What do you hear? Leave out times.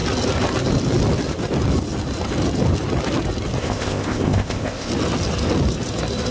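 Wind rushing over the camera microphone at road speed, mixed with the Yamaha MT-09 motorcycle's three-cylinder engine.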